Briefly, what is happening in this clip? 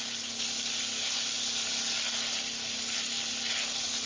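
Tofu cubes and diced red chilli sizzling in hot olive oil in a steel pan, stirred and scraped with a silicone spatula.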